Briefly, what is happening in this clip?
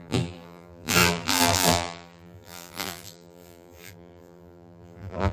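Cordless DeWalt driver running in short bursts, tightening the bolts that mount a winch to the front of a side-by-side.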